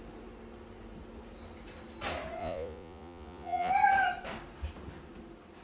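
German shepherd puppy whining twice in short, high whimpers while held in a sit-stay: the first about one and a half seconds in, falling in pitch, the second about a second later.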